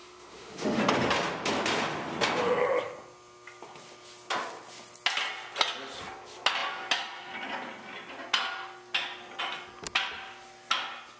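A clatter of steel parts being handled, then a run of sharp metallic knocks, about two a second, each with a short ring.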